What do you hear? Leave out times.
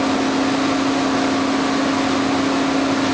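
Steady, loud drilling-rig machinery noise on the drill floor.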